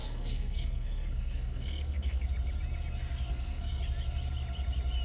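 Woodland ambience: insects droning steadily at a high pitch, with many short bird chirps scattered through it and a low steady rumble underneath.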